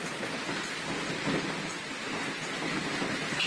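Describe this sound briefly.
Heavy hailstorm: hailstones and rain pelting the ground, a loud, dense, steady hiss full of small sharp ticks.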